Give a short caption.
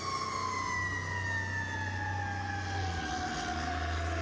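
Fire truck's mechanical siren winding up quickly.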